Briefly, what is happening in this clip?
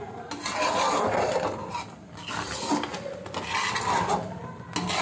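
A utensil stirring melting jaggery and scraping across the bottom of a pan in a series of irregular rasping strokes. The jaggery syrup is being cooked down until its water dries off, for sesame laddoos.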